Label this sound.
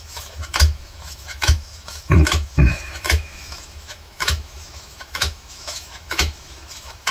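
trading cards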